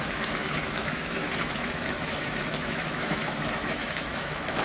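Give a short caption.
Thick gochujang tteokbokki sauce bubbling and sizzling as it simmers in the pan with rice cakes, noodles and eggs, boiling down until it turns sticky.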